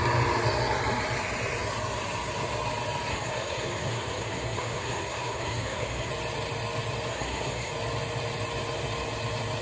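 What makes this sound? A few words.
washing machine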